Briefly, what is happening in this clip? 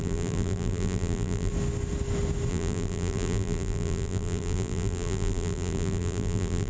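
FPV Raptor RC plane's electric motor and propeller running steadily in flight, a steady drone with a thin high whine above it, heard from the onboard camera under heavy wind rush on the microphone.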